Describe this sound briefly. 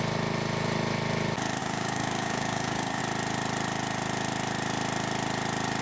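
Small air-cooled gasoline engine running steadily while it drives a generator under an electrical load.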